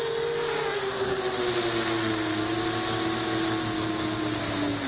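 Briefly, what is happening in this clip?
Brushless motors and 5-inch propellers of an FPV quadcopter whining steadily, heard from a camera mounted on the frame with wind rush.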